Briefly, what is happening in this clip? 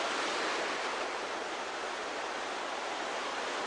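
Ocean surf breaking and washing over shallow water.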